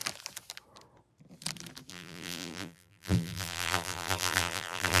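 Clear plastic parts bag crinkling as hands handle and open it. It comes in crackly spells with two short pauses, then runs dense and steady over the last two seconds.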